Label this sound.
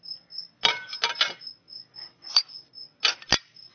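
cricket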